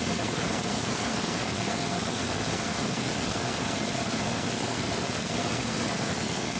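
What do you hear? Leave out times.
NASA's 3D-printed rotating detonation rocket engine combustor in steady firing: a loud, unbroken rushing noise of the exhaust.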